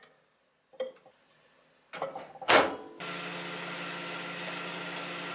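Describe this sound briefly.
Microwave oven being shut and started.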